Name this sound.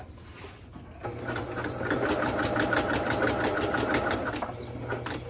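sewing machine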